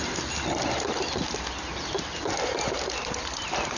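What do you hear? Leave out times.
Footsteps on wet gravel and stones, a string of short, uneven crunches as someone walks.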